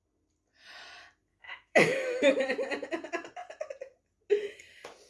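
A woman coughing and crying out without words: a short breathy sound, then a loud, wavering cry about two seconds long, and a shorter burst near the end.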